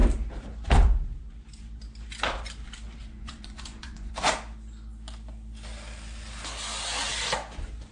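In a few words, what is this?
laminate flooring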